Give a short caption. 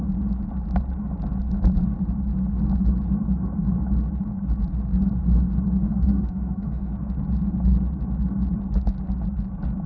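Steady low rumble of wind on the microphone and tyre noise from a road bicycle being ridden along the highway, picked up by a camera mounted on the bike.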